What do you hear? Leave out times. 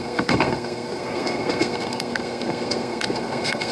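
Scattered light clicks and taps, about half a dozen.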